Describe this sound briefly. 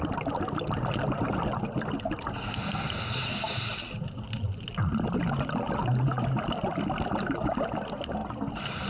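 Scuba diver breathing through a regulator underwater: long bubbling exhalations, broken by three short hissing inhalations.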